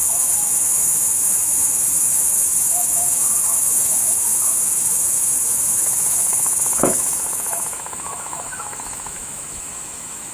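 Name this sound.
insects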